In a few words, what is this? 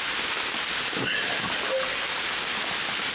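rain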